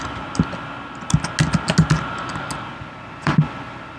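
Keystrokes on a computer keyboard: a scattered run of light taps, with two sharper clicks close together about three and a half seconds in.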